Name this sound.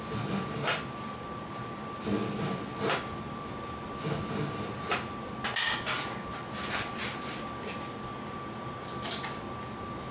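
hand saw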